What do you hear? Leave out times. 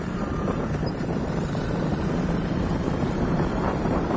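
A vehicle's engine running steadily, mixed with heavy wind noise on the microphone while moving, at a constant level throughout.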